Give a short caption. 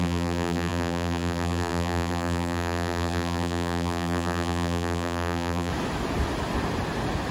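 Lake waves breaking and washing up onto a sandy beach: a steady rush of surf with no single crash standing out.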